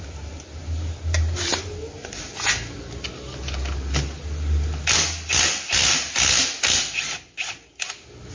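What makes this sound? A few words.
impact driver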